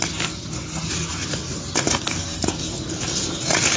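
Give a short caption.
Dry lumps of mud crumbled and crushed between bare hands in a tub of loose dirt, crunching and gritty, with about four sharp crackles as pieces snap. A steady low hum runs underneath.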